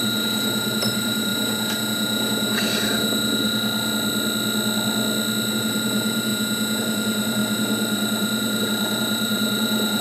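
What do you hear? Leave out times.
Small metal lathe running steadily: an even motor hum with a constant high-pitched whine.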